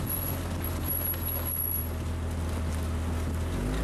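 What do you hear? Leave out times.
Off-road vehicle's engine running steadily as it drives along a rough wooded trail.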